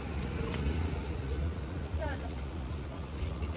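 Suzuki Dzire taxi driving up and stopping close by, its engine running over the low rumble of street traffic.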